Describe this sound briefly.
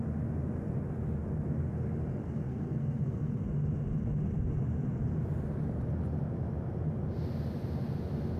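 Steady low outdoor background rumble, with two short hisses of breath.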